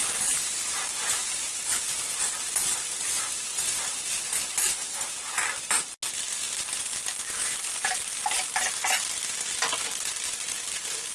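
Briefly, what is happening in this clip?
Fried rice sizzling in a steel wok as a metal wok spatula stirs and tosses it, with a steady frying hiss broken by frequent irregular scrapes and clanks of the spatula against the pan.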